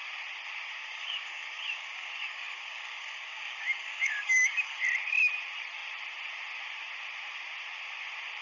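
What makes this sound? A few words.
chirping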